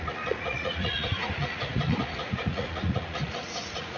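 Gas stove burner flame giving a faint, uneven low rumble while okra is held over it to roast.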